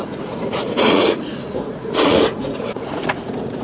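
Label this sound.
slurping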